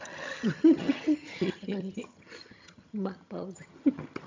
Hoetmar, Germany - Wacuka - Who i am goes well with my name...
It's only quite recently that Maryann relocated from town to the Germany countryside... a good moment to reflect together with her on her journey from her native Kenya to Germany ... and to her present life and work...
"who i am goes well with my name..." Maryann explains as if in summarizing her life. "Wacuka" in kikuyu, means the one who is well taken care of and, the one who is taking care, the carer...
Kreis Warendorf, Nordrhein-Westfalen, Deutschland, 23 October 2020